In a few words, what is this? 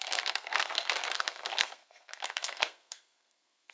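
plastic bag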